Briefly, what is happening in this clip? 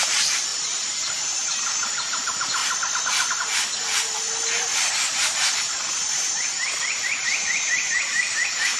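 Outdoor nature ambience of birdsong and insects.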